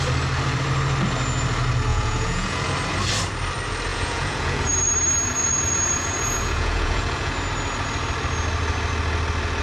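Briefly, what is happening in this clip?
Heavy vehicle engine running steadily under hay-bale loading work.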